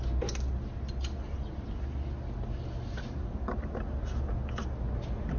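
Oil filter housing cap being seated and hand-threaded onto its housing: several light clicks and knocks spread over a few seconds, over a steady low hum.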